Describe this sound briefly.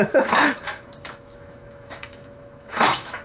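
Tokyo Marui AA-12 electric airsoft shotgun firing, with BBs clattering off the target.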